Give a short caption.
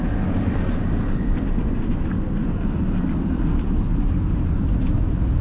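Steady low rumble of wind on the camera microphone while riding along a street, mixed with the noise of street traffic.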